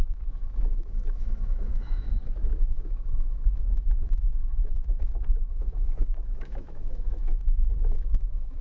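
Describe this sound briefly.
Steady low rumble of wind and sea around a small open fishing boat, with scattered knocks and rattles as a wire-mesh fish pot is hauled in over the side.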